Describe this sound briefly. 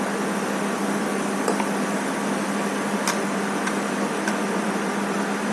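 Steady hiss with a hum, broken by a handful of light clicks as hands handle a dental carving wax block.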